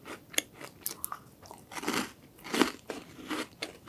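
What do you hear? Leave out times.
Close-miked eating sounds: chewing of soft cake and cream.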